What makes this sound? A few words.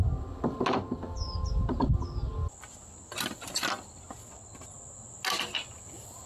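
chopping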